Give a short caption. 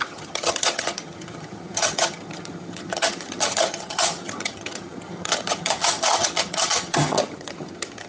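FII 3x3 speedcube, lubricated with shock oil, being turned fast in one hand: rapid runs of plastic clicking and clacking from its layers, in bursts with short pauses.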